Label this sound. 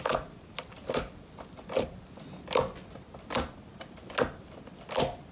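slime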